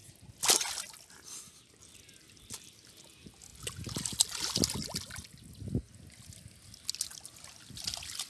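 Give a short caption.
Shallow muddy water sloshing and dripping, stirred by hands and bodies moving through the mud, in irregular small splashes.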